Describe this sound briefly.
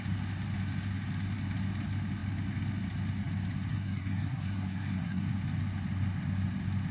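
Kubota DC70 combine harvester's diesel engine running steadily, a constant low hum.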